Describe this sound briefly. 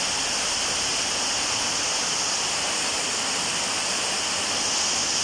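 Steady, even hiss with no change and no cat calls.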